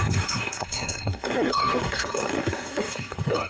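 A metal livestock bell clanking irregularly as the cattle and horse walk, its ringing at the same few pitches each time, over the thud of hooves on the dirt track. About one and a half seconds in there is a short, louder low sound.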